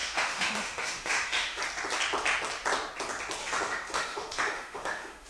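A small audience clapping, the individual claps distinct and irregular, thinning out near the end.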